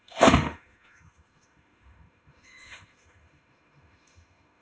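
A short, loud burst of noise about half a second in, then faint bird chirps in the background.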